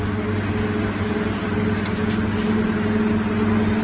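A steady low mechanical hum, with a few faint light clicks about halfway through.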